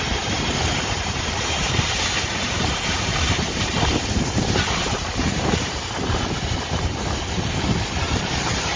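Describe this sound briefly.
Brazing torch flame hissing steadily at a copper joint on a refrigeration compressor, over a steady low rumble.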